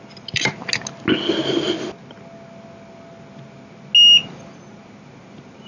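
Light clicks of test probes being set on a circuit board, a rough crackly burst about a second long, then one short, clean beep from a multimeter's continuity tester about four seconds in, signalling that the probes are touching connected points.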